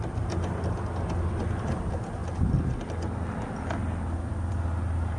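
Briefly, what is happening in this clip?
Steady low engine hum of a running vehicle, with scattered light metallic clicks as the seat-bucket nuts are turned off their studs by hand.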